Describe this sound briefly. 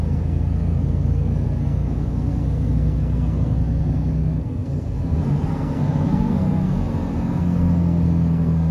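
Steady low engine and road noise heard from inside a vehicle's cab while driving, the engine note drifting a little up and down in pitch.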